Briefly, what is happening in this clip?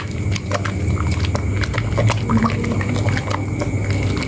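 Wet hands squeezing and kneading a soaked, softened green soap bar in a bowl of soapy water: wet squishing with many small, irregular crackles and pops of lather and bubbles. A steady low hum runs underneath.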